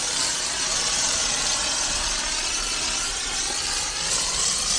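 Pressure washer spray hissing steadily as the jet plays over a foam-covered car.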